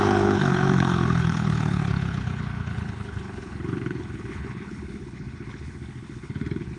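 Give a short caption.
Small single-cylinder 107cc Honda-style four-stroke engine on a homemade trike, running and revving.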